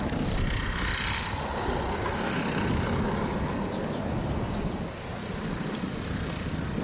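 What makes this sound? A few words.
wind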